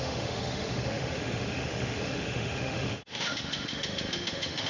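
Small engine running steadily. About three seconds in, the sound cuts off abruptly and a different rhythmic clattering of quick, regular strokes begins.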